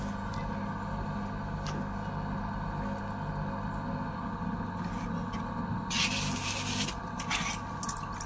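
Wet clay rubbing under a potter's fingers as a tall pot turns on the potter's wheel, over a steady low hum. About five and a half seconds in, a louder scraping rush lasts about a second, followed by a couple of short clicks.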